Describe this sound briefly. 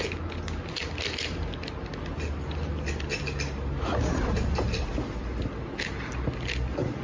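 Plastic 3x3 Rubik's cube being turned fast in the hands: irregular clicking and clacking of the layers snapping round, in quick flurries.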